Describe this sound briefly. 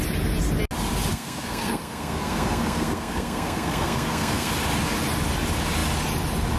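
Road noise inside a moving car on a rain-wet road: a steady low rumble of engine and tyres.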